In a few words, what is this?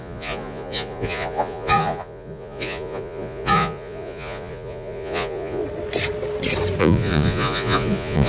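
stirring pan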